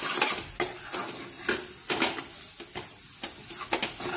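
Metal spoon scraping and stirring a thick methi and besan masala around a stainless steel kadhai, in repeated short strokes, over a faint sizzle of oil. The constant stirring keeps the besan from sticking to the pan as it cooks dry.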